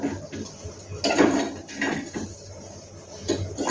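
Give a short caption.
Irregular clatter of dishes and utensils, a series of knocks and clinks with short pauses between them.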